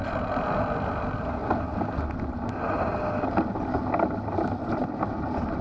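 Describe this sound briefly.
Steady rush of wind on the microphone and tyre rumble from a cyclocross bike ridden over a muddy course.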